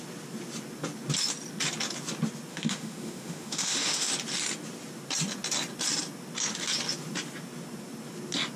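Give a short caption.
Small plastic LEGO pieces clicking and clattering as hands pick through a pile of loose bricks on a wooden table and press pieces onto the build.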